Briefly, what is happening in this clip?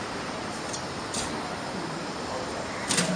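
Spades and forks digging garden soil.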